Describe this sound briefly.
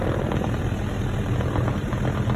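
Helicopter engine and rotor running steadily in flight, heard from inside the cabin with the doors off, under a steady rush of wind.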